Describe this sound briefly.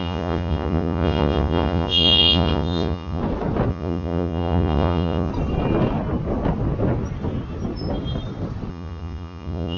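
Road traffic noise heard from a moving vehicle: a steady rumble of engines and tyres.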